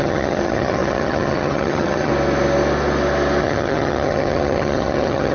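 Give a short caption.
John Deere 1025R compact tractor's three-cylinder diesel running steadily while its front loader and grapple handle a log.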